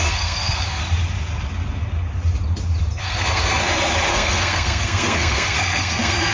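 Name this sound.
chainsaw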